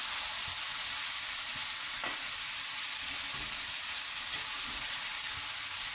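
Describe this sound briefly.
Chopped bottle gourd sizzling in hot oil in a frying pan as it is stirred with a metal spatula.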